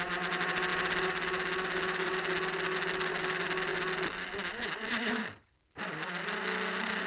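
Radio-controlled powerboat's motor running flat out, heard close up from a camera mounted on the hull, with crackly slapping from the water under the hull. The pitch shifts about two-thirds of the way in, the sound drops away sharply for under half a second, then the motor runs on at a new pitch.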